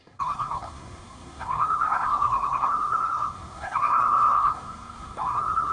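A bird's rapid wavering trill, given again and again in phrases of about a second each.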